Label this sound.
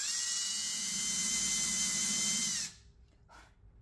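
cordless drill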